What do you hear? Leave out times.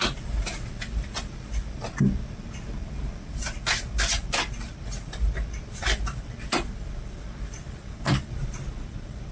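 Oracle cards being handled and dealt by hand: light flicks and rubs of card stock.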